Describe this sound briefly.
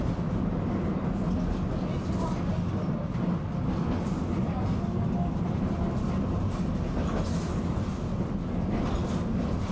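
Tram running along the track: a steady rumble of wheels on rails and the running gear, with a few brief clicks scattered through it.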